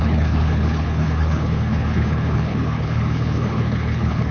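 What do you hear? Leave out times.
Tractor engine running steadily under the loud rushing air of a tractor-mounted blower sprayer's fan as it sprays.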